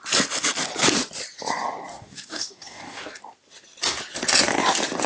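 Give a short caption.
A knife blade slitting packing tape along the seams of a cardboard box.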